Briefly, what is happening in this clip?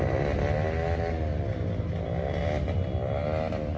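Many motorcycle engines running together in a low rumble, with an engine revved over and over so its pitch rises and falls repeatedly.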